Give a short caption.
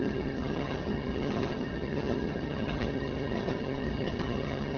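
Railroad motorcar (track speeder) running along the rails: steady engine and wheel noise with a steady high whine over it. Occasional clicks come from the wheels crossing rail joints.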